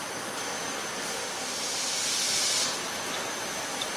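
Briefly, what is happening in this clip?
Steam hissing steadily from LMS Royal Scot class locomotive 46100 as it stands in the platform.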